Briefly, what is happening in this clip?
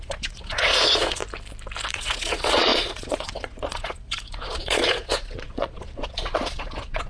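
Close-miked crunching and cracking of whole cooked shrimp, shells and heads, being bitten into and chewed, heard as a rapid run of small crackles.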